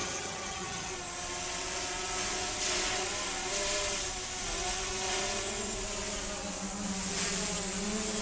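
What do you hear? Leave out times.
Propellers of a large DJI S900 hexacopter drone whining while it hovers and manoeuvres, several pitches wavering up and down together.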